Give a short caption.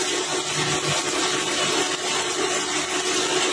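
Nakamura-Tome TW-20 CNC lathe turning bar stock under flood coolant: a steady splashing of coolant over the spinning workpiece and tool, with the machine running underneath and a faint steady whine.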